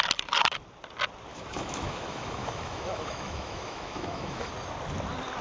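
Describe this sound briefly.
Shallow river riffle rushing and splashing around a fishing kayak as it runs downstream, a steady rush of water.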